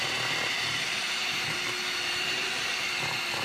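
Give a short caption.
Handheld electric mixer running steadily, its beaters creaming butter and sugar in a stainless steel bowl.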